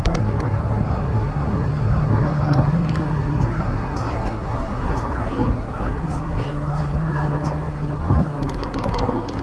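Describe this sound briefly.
Steady engine and tyre drone of a car cruising at freeway speed, heard from inside the cabin, with a low hum that comes and goes and a few brief clicks.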